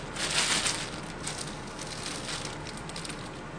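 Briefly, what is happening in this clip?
Crumpled brown packing paper and clear plastic wrap crinkling and rustling in irregular bursts as they are pulled off a rifle, with a few sharp clicks.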